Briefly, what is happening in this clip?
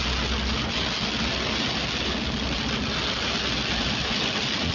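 Heavy rain drumming on a moving vehicle's roof and windshield, heard from inside the cabin as a steady hiss over the low rumble of the engine and tyres on the wet road.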